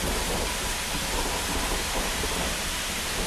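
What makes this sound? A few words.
thunderstorm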